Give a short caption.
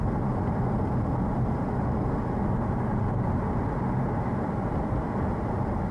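Car driving on a snow-covered road, heard from inside the cabin: a steady low rumble of tyres and engine that does not change.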